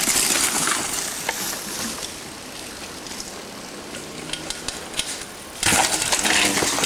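Two mountain bikes landing one after the other off a rock drop and rolling out over the dirt: a rush of tyre and bike noise lasting about two seconds begins just after the start, and a second one comes near the end.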